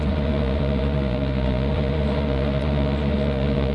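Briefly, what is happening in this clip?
Cabin noise of an Embraer 175 taxiing, heard from a seat behind the wing: its General Electric CF34-8E turbofans idling with a steady whine over a low, even rumble.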